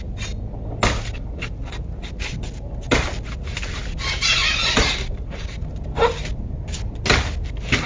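Chickens calling, with five sharp knocks spaced about two seconds apart.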